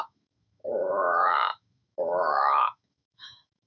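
A woman's voice imitating a frog's croak three times, each call about a second long and sweeping up in pitch at the end.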